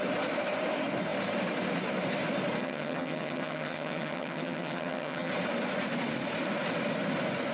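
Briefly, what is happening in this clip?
Small rail cart rolling along railroad track, with steady wheel-on-rail noise and a small engine running.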